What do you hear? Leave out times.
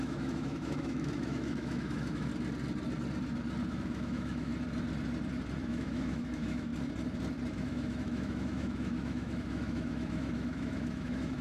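Twin-turbocharged Ford 4.6-litre two-valve V8 idling steadily through open downpipes, so the exhaust is unmuffled.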